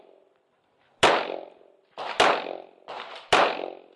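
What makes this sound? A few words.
pistol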